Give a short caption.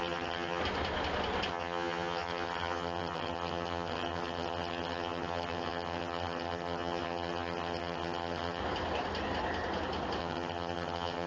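Large truck's diesel engine idling with a fast, even clatter.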